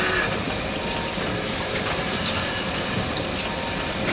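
Inline CD/DVD replication machine running: a steady rushing mechanical noise with a few sharp clicks, about a second and two seconds in and again near the end.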